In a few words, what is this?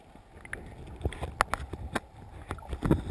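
underwater camera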